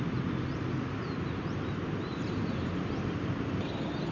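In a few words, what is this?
city ambience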